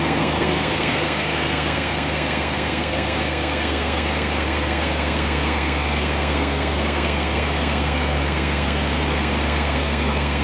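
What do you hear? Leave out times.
Large band sawmill running steadily, its motor and blade giving a constant low hum.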